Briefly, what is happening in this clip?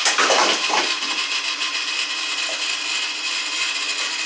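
Electrical cable being pulled through holes bored in wooden wall studs.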